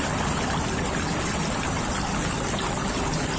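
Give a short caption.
Water trickling steadily down the tiers of a stone garden fountain into its basin.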